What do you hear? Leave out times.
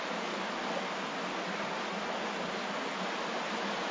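Creek water running past, a steady rush.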